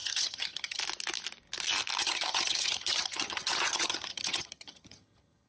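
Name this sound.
card pack wrapper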